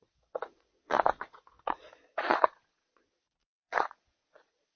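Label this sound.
footsteps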